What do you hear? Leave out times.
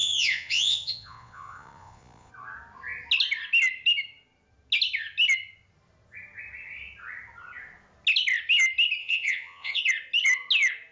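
Orange-headed thrush singing: loud, clear whistled phrases that sweep up and down, some broken into quick runs of repeated notes, alternating with softer, lower warbling in between.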